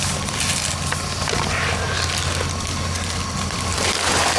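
Rustling and crunching in dry leaf litter underfoot, with a few sharp crackles of dry leaves and twigs and a louder, longer rustle near the end.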